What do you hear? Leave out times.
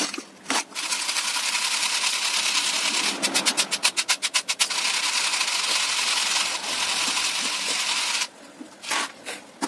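Roasted peanuts rattling in a plastic colander shaken briskly to sift off their loose skins: a dense, rapid rattle.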